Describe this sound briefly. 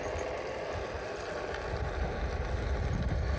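Onewheel electric board rolling over asphalt, its hub motor giving a faint wavering whine.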